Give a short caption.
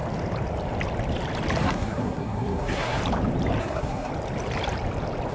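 Shallow water splashing and lapping around a wading man's legs.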